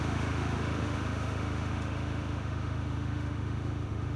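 An engine idling steadily, a constant low drone that holds one pitch throughout.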